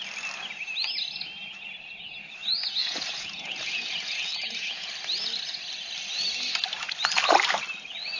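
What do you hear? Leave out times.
A chorus of high, repeated chirping calls from small animals.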